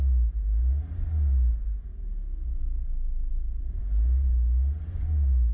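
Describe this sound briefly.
The Lada Niva Travel's 1.7-litre four-cylinder petrol engine is revved repeatedly while the car stands still, as heard from inside the cabin.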